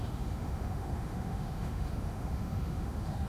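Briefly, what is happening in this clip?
Outdoor ambience with a steady low rumble and faint bird calls.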